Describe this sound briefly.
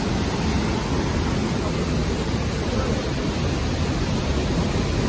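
Waterfall and shallow stream rushing, a steady, unbroken hiss of falling and running water.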